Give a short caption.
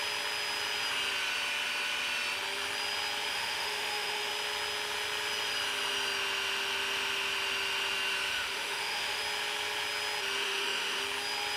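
Electric belt sander switching on abruptly and running steadily, used as a stationary sander while oak is shaped against the moving belt; its pitch dips slightly a few times.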